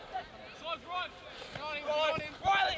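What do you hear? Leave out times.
Indistinct shouting of rugby players calling to each other during open play, a number of voices overlapping.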